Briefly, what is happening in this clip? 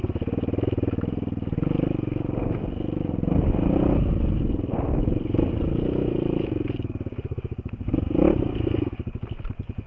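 Off-road enduro motorcycle engine heard from the rider's helmet camera, revving up and easing off as the bike is ridden over a rocky dirt track.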